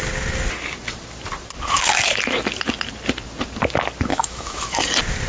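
A person biting into and chewing fresh strawberries: a string of short bites and chews, the loudest bite about two seconds in.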